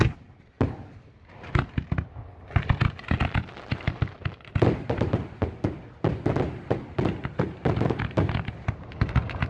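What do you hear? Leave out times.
1.3G aerial display shells bursting overhead.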